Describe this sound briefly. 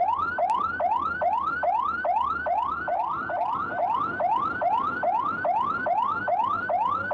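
Emergency vehicle siren in a fast yelp.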